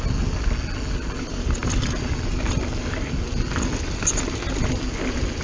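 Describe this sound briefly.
Mountain bike riding fast down rocky dirt singletrack: a steady low rumble of tyres and wind, with scattered sharp knocks and rattles from the bike over rocks.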